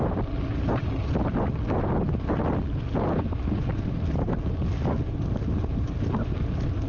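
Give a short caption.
Wind buffeting the microphone of a camera riding on a mountain bike moving along a dirt trail.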